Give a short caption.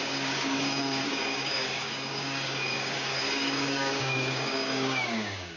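Vacuum cleaner for sampling mattress dust, switched on and spinning up quickly to a steady motor hum with a high whine, drawn over a mattress.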